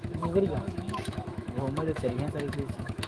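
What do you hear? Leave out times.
A motorcycle engine running steadily, its firing pulses even throughout, with voices talking over it.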